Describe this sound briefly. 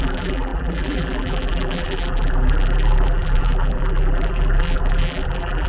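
Gas-powered Scania single-decker bus (Enviro300SG) idling at the stop.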